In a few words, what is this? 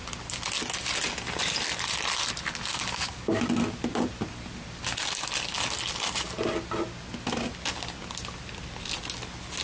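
plastic bag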